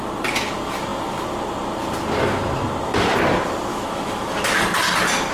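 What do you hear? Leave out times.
Scattered clicks and knocks as cream cheese is scooped from its plastic tub into a glass mixing bowl.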